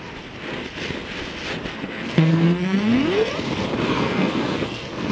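Deodorant aerosol can heating in a fire, its propellant jetting into the flames with a growing hissing rush. About two and a half seconds in, a tone rises sharply in pitch. At the very end comes a sharp bang as the can bursts.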